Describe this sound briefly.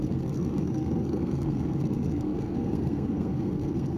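Loud, steady cabin noise of a Boeing 737-800 in its climb after takeoff: CFM56 engines and airflow heard from inside the cabin as an even low rumble, with a faint steady hum above it.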